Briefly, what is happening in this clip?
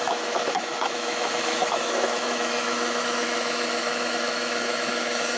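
A few knocks and scrapes of a spatula and handling at a stand mixer's steel bowl.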